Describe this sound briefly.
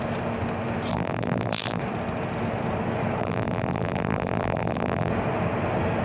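Steady machinery drone of a ship's interior.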